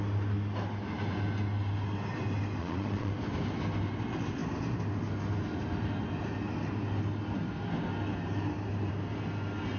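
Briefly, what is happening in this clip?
Double-stack intermodal well cars rolling past: a steady, loud rumble and clatter of steel wheels on the rails, with some wheel squeal.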